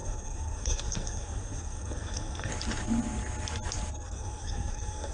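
Plastic wiring connectors being unplugged from an e-bike mid-drive's speed controller: scattered light clicks and handling noise, the sharpest click about half a second in.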